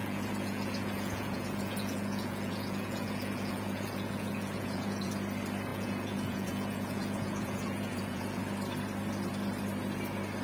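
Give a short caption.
Aquarium air pump humming steadily, with water bubbling from the aeration in the tank.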